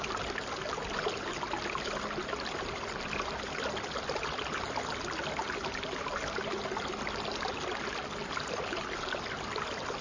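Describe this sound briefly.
Steady sound of running water, like a flowing stream, used as a continuous background bed.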